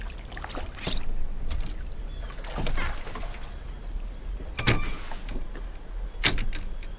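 A hooked spotted bay bass being fought and reeled in to a kayak: the fishing reel cranks, and several sharp splashes and knocks come through, the loudest about four and a half and six seconds in. A steady low rumble runs underneath.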